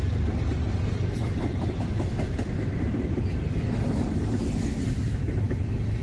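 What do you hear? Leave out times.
Double-stack intermodal container well cars rolling past at speed, a steady rumble of steel wheels on rail with clickety-clack over the joints.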